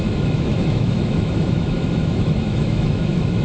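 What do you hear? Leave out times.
Steady cabin noise of a Boeing 777-300ER climbing after takeoff: a low, even rumble from its GE90-115B engines at climb thrust, mixed with rushing airflow, heard from a seat beside the wing.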